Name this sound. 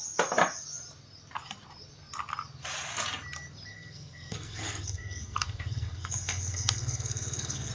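soldering gun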